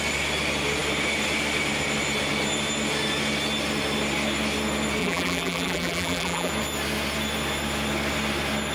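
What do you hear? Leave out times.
Krone forage wagon discharging grass onto a silage clamp while tractors work the heap: a steady, unbroken machine drone of engines under load, with thin high whines from the wagon's unloading drive running through it.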